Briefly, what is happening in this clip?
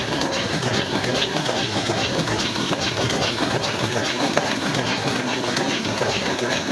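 Old horizontal single-cylinder stationary diesel engine, a Pakistani-made 'black engine', running steadily with its large flywheel turning. It gives an even, rapid mechanical clatter.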